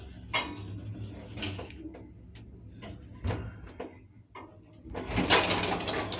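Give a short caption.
A 1976 SamLZ passenger elevator travelling, with its 4AN-160 hoist motor giving a steady low hum and clicks and knocks from the car along the way.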